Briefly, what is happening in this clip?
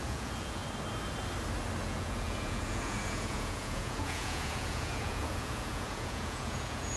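Steady city street traffic noise: a continuous low rumble of passing road vehicles.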